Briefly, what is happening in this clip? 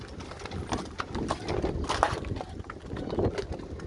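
Hooves of a pair of carriage horses clip-clopping on a paved road, an uneven run of sharp knocks over a steady low rumble.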